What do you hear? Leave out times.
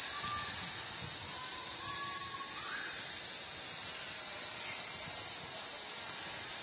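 Steady high-pitched chorus of insects.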